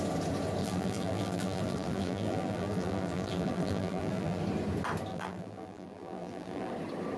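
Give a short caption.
Metal spatula clicking and scraping against a wok and a ceramic bowl as fried fish are lifted out, over a steady low whirring.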